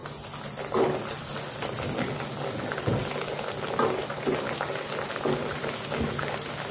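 Bread slices deep-frying in hot cooking oil: a steady sizzle with bubbling and scattered crackles. It grows a little in the first second as more slices go into the oil.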